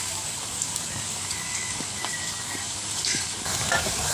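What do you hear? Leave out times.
Raw jackfruit patties shallow-frying in hot oil in a small iron wok.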